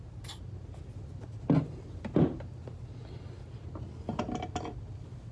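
Hand-work on a wooden knife handle at a bench vise: a faint scrape, then two sharp knocks about two thirds of a second apart, then a short run of light clicks and rattles.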